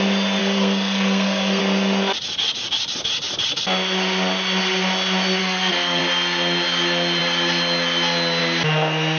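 Electric random orbital sander running steadily with a hum while polishing a steel cleaver blade. About two and a half seconds in, the hum gives way for a second and a half to a rattling stretch of rapid clicks, then comes back and settles slightly lower in pitch twice.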